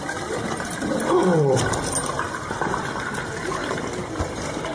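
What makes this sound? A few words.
voice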